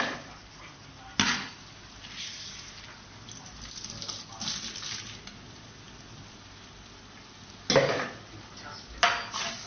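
Long metal ladle stirring curd into a large metal pot of hot, steaming biryani masala, with four sharp clanks of the ladle against the pot, two near the start and two near the end, and a hissing, sizzling stir in between.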